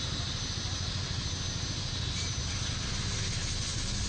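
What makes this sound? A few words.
machine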